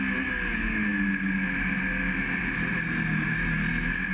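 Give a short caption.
Formula SAE race car's engine heard from on board, its pitch rising and falling again and again as the car accelerates and slows between cones. A steady high whine runs under it throughout.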